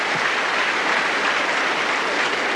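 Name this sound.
crowd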